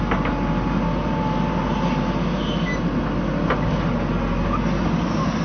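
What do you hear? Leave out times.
JCB 3DX backhoe loader's diesel engine running steadily under load as the backhoe digs, with a few sharp knocks.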